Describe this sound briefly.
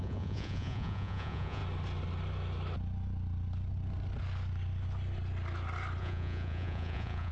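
Benelli TRK 502X motorcycle's parallel-twin engine running at low speed with a steady low drone as the bike rolls over grass and dirt.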